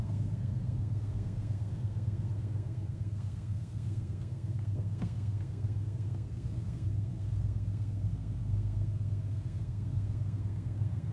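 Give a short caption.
Honda CR-V heard from inside the cabin while driving on a city street.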